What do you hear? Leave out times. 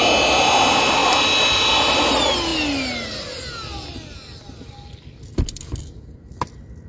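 eufy HomeVac H11 cordless handheld vacuum running steadily with a high motor whine as its nozzle is worked over a car floor mat.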